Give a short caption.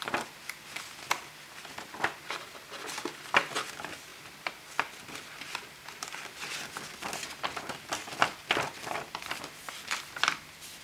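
Paper rustling and crinkling as a printed paper template is folded and creased by hand, with scattered crisp ticks and scrapes as the sheet is pressed flat.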